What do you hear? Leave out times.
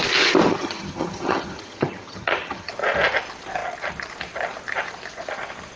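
Rottweiler chewing and gnawing a raw knuckle bone: irregular wet chewing and teeth scraping on bone.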